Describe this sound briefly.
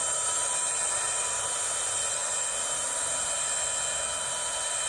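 Leaf 60V 3000W direct-drive brushless hub motor spinning its rear wheel with no load at speed, giving a steady electric whine made of several high tones that hold their pitch.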